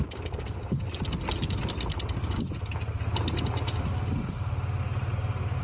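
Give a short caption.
Small engine of a gas golf cart running steadily as it drives along, a constant low hum.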